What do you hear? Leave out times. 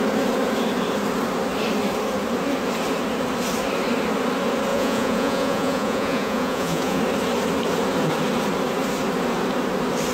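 Honeybees flying at the entrances of their hives, a steady hum of many wings.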